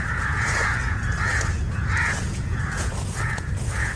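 Crows cawing, a few separate calls spread through, over a low steady background hum.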